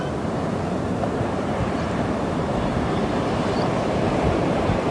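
Pacific Ocean surf breaking, a steady rushing noise without pauses.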